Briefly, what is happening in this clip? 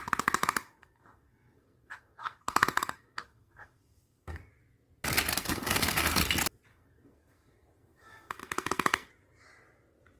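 Plastic toy dishes and play food clattering as they are handled and set down on a table, in repeated bursts of rattling clicks.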